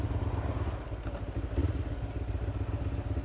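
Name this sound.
motorcycle engine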